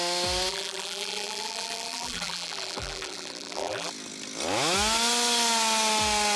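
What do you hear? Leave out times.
Stihl MS 250 two-stroke chainsaw running at full throttle while cutting through a wooden block.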